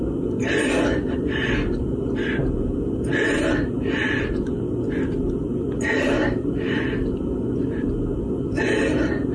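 A man breathing hard while doing push-ups: a strong, forceful exhale about every two and a half seconds, four in all, with shorter, weaker breaths between them. A steady low hum runs underneath.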